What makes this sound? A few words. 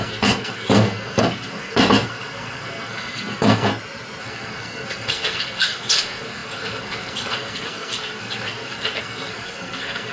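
cookware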